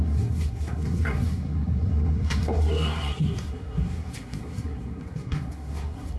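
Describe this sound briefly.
Wooden rolling pin rolling out a stuffed paratha on a round rolling board: a steady low rumble with light clicks and taps as it goes back and forth.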